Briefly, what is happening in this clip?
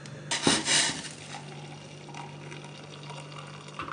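Spoon scooping hojicha tea powder from a bag and scraping and stirring it in a ceramic mug, a scratchy rubbing sound in several stretches.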